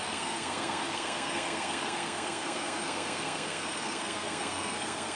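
Jet engines of an Airbus A320 heard from a distance as it rolls out on the runway after landing: a steady, even rushing noise with a faint high whine.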